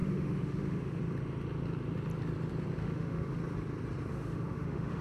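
Steady hum of a motor vehicle's engine running at a constant cruising speed, with road and wind noise.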